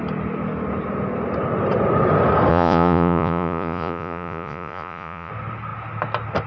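A passing vehicle: a rush of noise that rises and fades, loudest about two to three seconds in, over a steady background hum. A few faint clicks near the end from the printer's plastic roller parts being handled.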